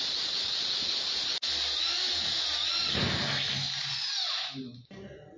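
Electric drill boring into an aluminium door frame, the bit giving a steady high squeal in the metal. It breaks off for an instant about one and a half seconds in and stops about four and a half seconds in.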